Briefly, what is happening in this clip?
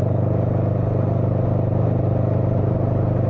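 Motorcycle engine running steadily under way, heard from the handlebars. The engine note dips and steps in pitch several times as the bike slows and picks up speed again.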